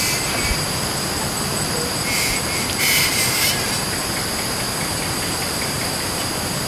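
A steady, high-pitched chorus of forest insects. It grows briefly louder twice around the middle.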